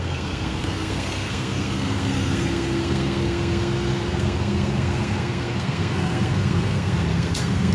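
Steady low rumble of a motor vehicle engine running in the background, slowly getting louder, with one sharp click about seven and a half seconds in.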